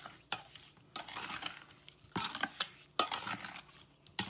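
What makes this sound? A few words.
spoon stirring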